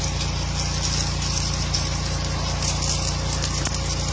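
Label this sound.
engine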